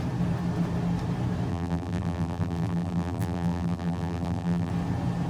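Electric fan running with a steady hum and whir, with a faint click about three and a half seconds in.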